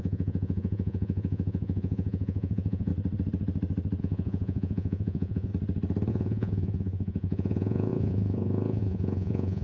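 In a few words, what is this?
motorcycle exhaust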